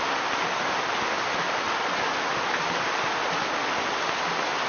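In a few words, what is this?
rain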